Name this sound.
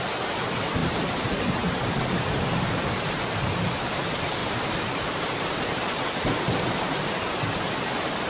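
rain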